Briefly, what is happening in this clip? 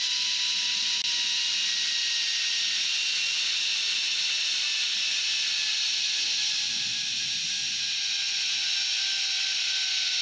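Zipline trolley pulleys running along the steel cable at speed: a steady rushing hiss with several whining tones that fall slowly in pitch as the trolley slows.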